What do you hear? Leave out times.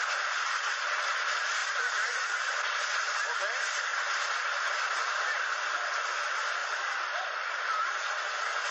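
Surf washing onto a beach with a crowd's voices mixed into it, one loud, unbroken rush of noise. The old recording is thin, with no low end.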